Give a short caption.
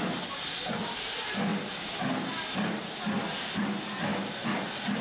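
Steam locomotive moving off: a steady hiss of steam from the open cylinder drain cocks.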